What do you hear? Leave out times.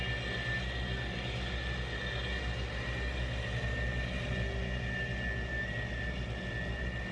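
Small Dynapac tandem road roller running steadily as it drives over gravel: a low engine drone under a steady high whine.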